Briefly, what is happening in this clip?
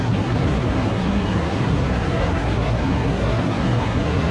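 Ocean surf breaking and washing up a sandy beach: a steady, unbroken rushing noise.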